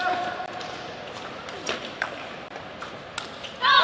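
Table tennis ball clicking off rubber bats and the table in a fast doubles rally, with sharp hits spaced irregularly. Near the end a loud shout goes up as the point is won.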